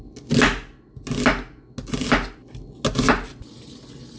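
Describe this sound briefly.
Kitchen knife slicing an onion on a wooden cutting board.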